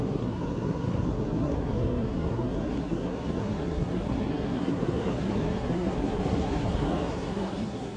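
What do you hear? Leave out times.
Ocean surf breaking and washing up the sand, loud and steady, with wind buffeting the microphone.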